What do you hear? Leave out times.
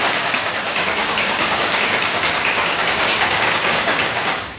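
Metal cocktail shaker full of ice being shaken hard.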